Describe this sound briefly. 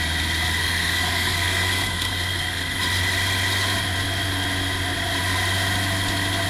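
Formula Ford single-seater's engine heard from the cockpit while the car is driven on track.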